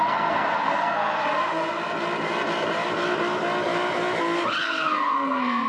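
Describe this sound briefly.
Nissan 350Z drift car sliding on track: the engine revs up and down repeatedly as the driver works the throttle through the drift, over a constant squeal and hiss of spinning rear tyres.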